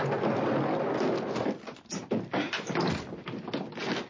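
A silver hard-shell suitcase being pulled out of a wardrobe and hoisted, with a run of knocks, thunks and scraping as it bumps against the furniture.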